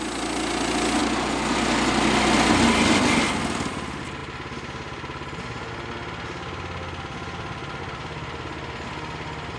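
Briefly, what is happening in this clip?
Woodland Mills HM122 portable bandsaw mill running, its small gas engine driving the band blade through a log.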